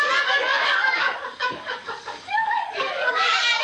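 A group of people talking over one another and laughing, with a run of laughter near the end.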